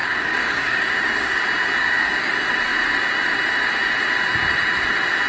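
Steady hiss with faint, constant high-pitched whine tones and no distinct events, like a recording's background noise.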